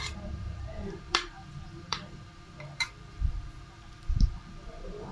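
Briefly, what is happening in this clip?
Metal spoon and fork clinking and scraping against a plate while mixing noodles, about six sharp irregular clinks.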